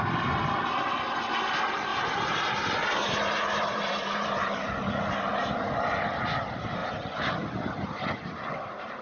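The I-Jet Black Mamba 140 turbine of a large RC model jet in flight: a continuous rushing jet whine that eases off somewhat in the last few seconds.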